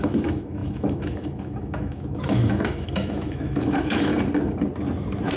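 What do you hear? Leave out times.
Irregular clicks, knocks and rattles of plastic and metal parts as a Greenworks lawn mower's handle is worked into its mount on the plastic deck during assembly.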